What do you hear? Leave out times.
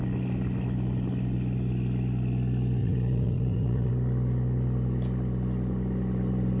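A fishing boat's inboard engine running steadily and loudly at a constant speed, with water rushing and splashing along the wooden hull as the boat pushes through rough waves.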